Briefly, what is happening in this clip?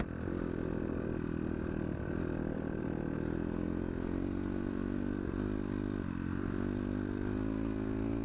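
Dirt bike engine running under way, its pitch rising and falling again and again as the throttle opens and closes.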